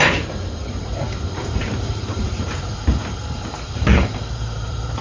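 A short clatter just after the start, then a single sharp knock about three and a half seconds in, over a low steady hum: household handling knocks such as a cupboard door or an object set down.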